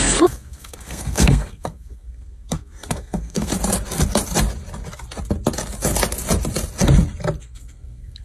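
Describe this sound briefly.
Scattered thumps, knocks and rustling in short bursts separated by quiet gaps, as cats play and scuffle in a room.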